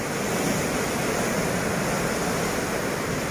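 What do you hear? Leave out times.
Heavy, turbulent floodwater rushing and churning in a fast river, a steady, even wash of water noise.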